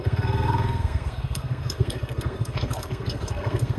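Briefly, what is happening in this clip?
Motorcycle engine running at low revs.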